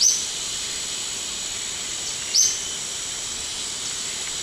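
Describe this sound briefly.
Insects droning steadily at a high pitch.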